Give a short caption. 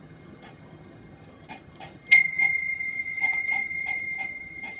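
Smartphone notification chime.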